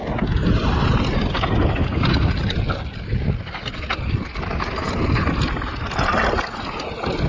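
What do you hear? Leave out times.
Hardtail electric mountain bike rolling fast down a loose gravel trail: tyres crunching over stones, with the bike rattling and clattering over the rough surface and a steady rumble on the microphone.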